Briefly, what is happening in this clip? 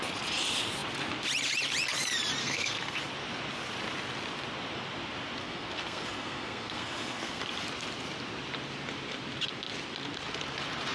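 Steady rushing outdoor noise, like wind or distant water.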